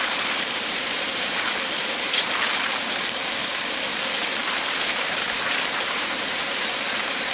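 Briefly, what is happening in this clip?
Steady rushing hiss of wind and road noise on a bike-mounted camera on a road bike at speed.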